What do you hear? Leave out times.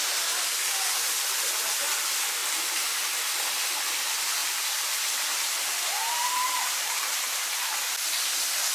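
A thin waterfall running low, a single stream of water falling off a rock ledge into a pool, makes a steady, unbroken splashing rush.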